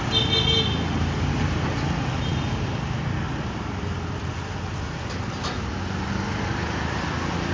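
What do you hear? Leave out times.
Road traffic running steadily, with vehicle horns tooting.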